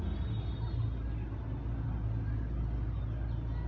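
Steady low outdoor rumble with no distinct event, with faint thin high tones now and then.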